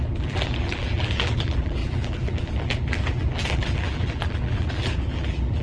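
Plastic bag crinkling and rustling in irregular crackles as hands rummage through it, over a steady low hum.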